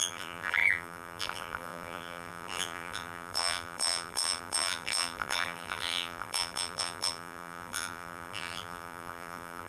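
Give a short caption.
Baby cockatiels calling.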